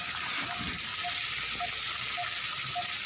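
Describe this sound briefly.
Steady hiss of running water.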